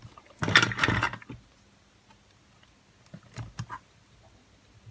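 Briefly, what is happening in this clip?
Cotton swab scrubbing the metal contacts of an opened Sony WM-FX811 cassette Walkman while it is handled: faint scattered clicks and scratching.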